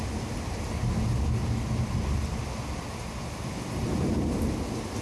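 Thunder from a severe thunderstorm rumbling almost without a break, swelling about half a second in and again past the halfway point.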